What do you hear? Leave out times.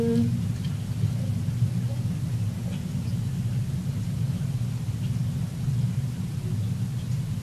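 A steady low background hum.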